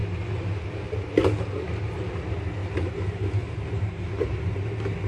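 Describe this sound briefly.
Steady low mechanical hum.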